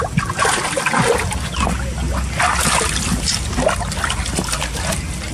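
Water splashing and sloshing in irregular bursts as a macaque swims and climbs out of the pool, with water trickling off it.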